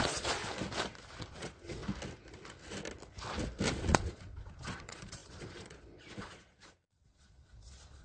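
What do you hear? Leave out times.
Footsteps crunching and rustling through dry fallen leaves, irregular.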